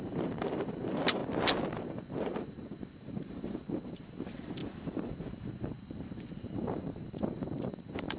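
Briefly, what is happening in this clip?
Gusty wind buffeting the microphone as a fluctuating low rumble, with scattered sharp clicks and knocks throughout.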